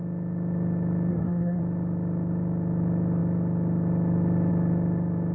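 Helicopter engine and rotor running: a steady drone that grows louder over the first second and then holds.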